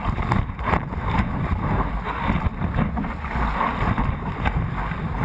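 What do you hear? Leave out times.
Water rushing and splashing at the nose of a stand-up paddleboard riding a wave, heard close up, with many small splashes and knocks. Wind buffets the microphone.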